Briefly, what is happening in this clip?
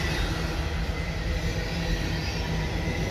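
CSX freight train of containers on flatcars rolling past close by: a steady rumble and clatter of wheels on the rails, with a thin high wheel squeal, over wind noise on the microphone.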